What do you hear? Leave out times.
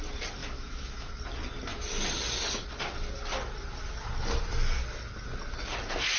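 Close-miked wet eating sounds of rice and fish curry eaten by hand: chewing, lip smacks and sharp mouth clicks scattered throughout.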